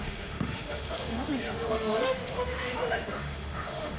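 A basketball bouncing on a hard outdoor court: a few sharp bounces in the first second or so, the loudest about half a second in, amid players' voices.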